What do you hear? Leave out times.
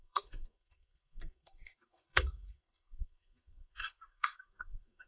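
Typing on a computer keyboard: scattered, irregular keystrokes with short pauses between them.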